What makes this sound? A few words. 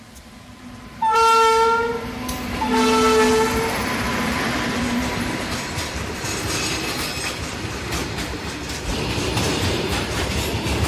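freight train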